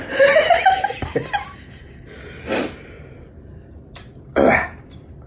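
A person coughing and clearing their throat from the burn of hot sauce. There is a voiced outburst near the start, a short cough about two and a half seconds in, and a sharper, louder cough near the end.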